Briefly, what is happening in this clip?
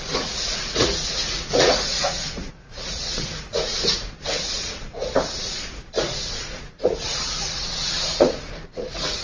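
Straw broom sweeping a laminate floor.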